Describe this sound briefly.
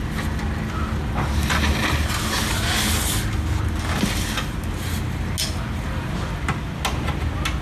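Plastic casing of an HP LaserJet M135a laser printer being handled: scattered clicks and knocks as its side cover is worked loose.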